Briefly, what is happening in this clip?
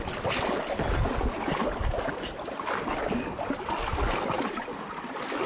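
Small waves lapping and sloshing irregularly against the rocks below.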